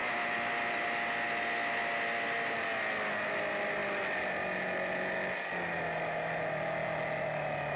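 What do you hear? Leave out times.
Racing sportbike engine running hard, its pitch sliding down and back up with throttle and gear changes over a steady rush of wind noise.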